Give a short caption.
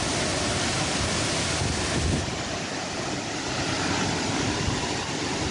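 Waterfall in heavy flow: a steady, loud rushing of falling water, with wind buffeting the microphone.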